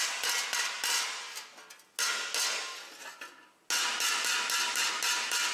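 A hammer striking a rusty steel bar on a small anvil: a quick run of metal-on-metal blows with a bright ring after each. The blows come in three runs, starting again about two and three and a half seconds in, each opening with its loudest blow and then weakening.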